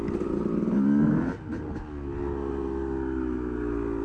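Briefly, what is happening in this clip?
Dirt bike engine under way, its pitch rising and dropping back over and over as the throttle is worked and gears change.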